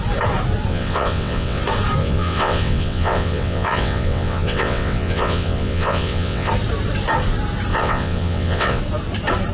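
Steel cleaver and metal scraper chopping roasted meat on a hot flat-top griddle: sharp, regular clanks of blade on steel about one and a half times a second, over a steady sizzle.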